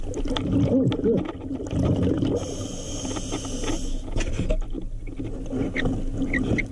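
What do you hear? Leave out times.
Scuba diver breathing through a regulator underwater.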